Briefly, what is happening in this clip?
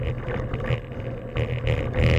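Mountain bike ridden fast along a dirt forest trail, heard from a bike-mounted camera: loud wind rumble on the microphone, with rattles and knocks from the bike over bumps in the trail.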